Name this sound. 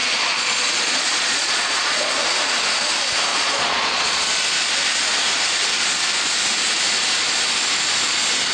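hiss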